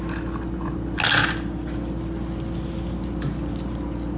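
A single sharp metallic snap about a second in, with a short ring, as the reel and coil spring of a Mobylette pull-cord recoil starter are worked into the housing and lock into place. A couple of faint small clicks follow near the end.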